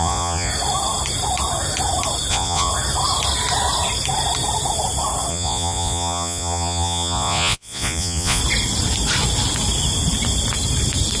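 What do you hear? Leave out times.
Steady high-pitched evening insect chorus.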